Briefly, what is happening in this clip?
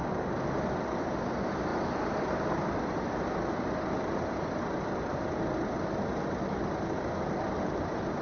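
Steady street traffic noise: a continuous rumble and hiss that stays level, with no distinct events.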